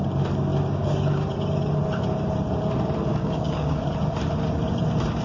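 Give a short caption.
Cabin noise of a NABI 45C-LFW articulated transit bus under way, with its Cummins Westport ISL G natural-gas engine and Allison B400R automatic transmission running steadily.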